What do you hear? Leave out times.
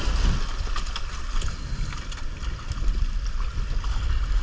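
Surf washing and splashing over a rocky shoreline, with water and wind buffeting the body-worn camera's microphone as a low rumble.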